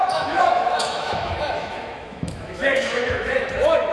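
Indistinct voices calling out in a reverberant gymnasium, with a few sharp bounces of a basketball on the hardwood court.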